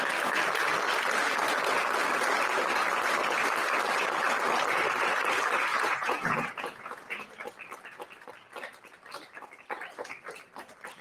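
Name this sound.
applause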